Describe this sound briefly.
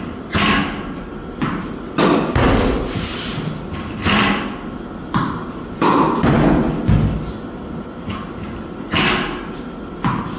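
Tennis racket striking balls in repeated backhand practice.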